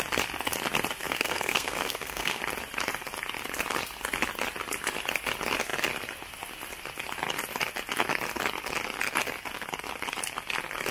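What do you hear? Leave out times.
Steady rain, a dense patter of many drops falling without a break.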